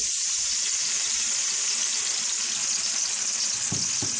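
Marinated taro root slices dropped into hot oil in a wok, sizzling loudly and steadily as they fry. Two faint knocks sound about four seconds in.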